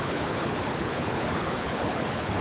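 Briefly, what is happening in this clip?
River water rushing steadily over rocky rapids, an even, unbroken noise.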